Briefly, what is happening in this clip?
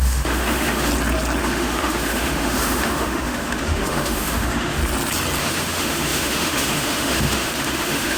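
A frying pan of one-pot spaghetti simmering in tomato liquid, a steady watery bubbling hiss, with a few light knocks.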